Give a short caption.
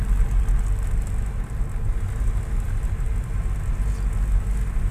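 Nissan Versa heard from inside the cabin while driving slowly at about 30 km/h: a steady low rumble of four-cylinder engine and road noise.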